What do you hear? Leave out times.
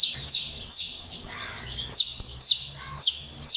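A group of young domestic chicks peeping continuously.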